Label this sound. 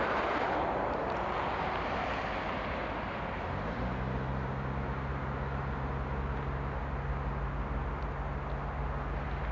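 locomotive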